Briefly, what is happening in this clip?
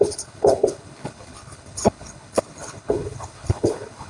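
Marker pen writing on a whiteboard: a run of faint, short strokes.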